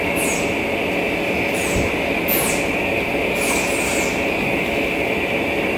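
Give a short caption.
Steady drone of machinery running.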